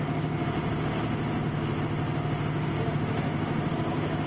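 Fishing boat's engine running steadily underway: a loud, unbroken low drone with a steady hum.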